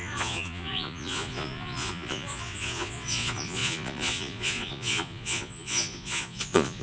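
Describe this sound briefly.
Socket ratchet clicking in many quick, irregular strokes as it works the 13 mm nut off a top-load washing machine's gearbox pulley. Birds chirp in the background.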